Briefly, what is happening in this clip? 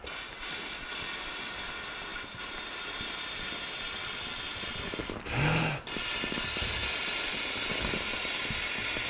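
Air blown by mouth through the valve of a plastic inflatable.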